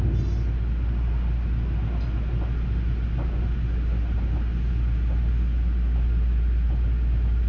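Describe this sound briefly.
Running noise of the JR West Haruka limited express heard inside the passenger car at speed: a steady low rumble of wheels on rails.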